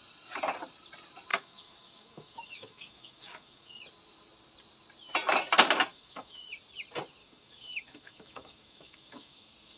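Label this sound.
insects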